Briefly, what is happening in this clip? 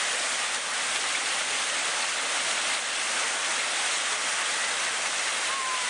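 Water fountain jet spraying.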